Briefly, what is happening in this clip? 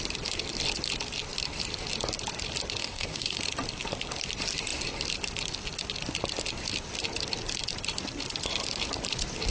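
Water splashing and dripping with a dense fine crackle, as a small hooked crucian carp is brought in to the bank.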